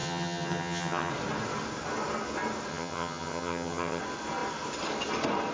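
Steady industrial din of a hot-forging press line, with a short hiss right at the start and a few scattered metallic knocks and clatters.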